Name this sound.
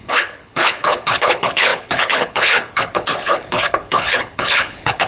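pot stirring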